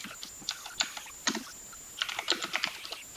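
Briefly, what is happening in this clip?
Typing on a computer keyboard.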